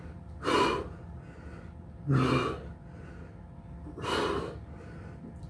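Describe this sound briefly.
A man's hard, forceful exhalations, one with each kettlebell swing.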